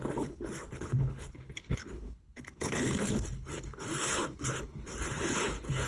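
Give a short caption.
Cardboard box sealed with filament packing tape being opened by hand: irregular tearing and scraping of tape on cardboard in stretches of varying length, with a few sharp clicks.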